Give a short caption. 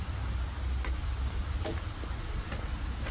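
Hand hoes chopping and scraping dry, stony soil in irregular strokes, under a steady high insect drone.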